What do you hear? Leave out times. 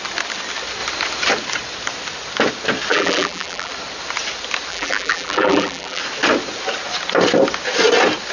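Irregular light taps, clicks and short scrapes, as of small objects being handled and set down.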